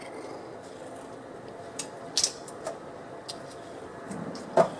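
Scattered sharp clicks and crackles of shrimp shell being peeled and handled by hand over a stainless steel sink, with one louder knock near the end.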